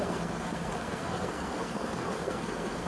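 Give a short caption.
Small waterfall pouring over a rock step into a pool: a steady rush of falling water.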